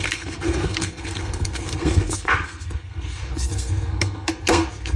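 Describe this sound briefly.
Dyed gym chalk being crushed and crumbled in the hands: dry crunches and crackles at irregular intervals as the chunks break and fall back onto the chalk pile.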